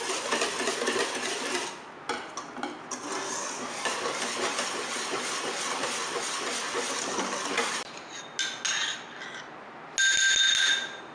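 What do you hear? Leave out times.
Wire balloon whisk beating a thin custard base in a stainless steel bowl.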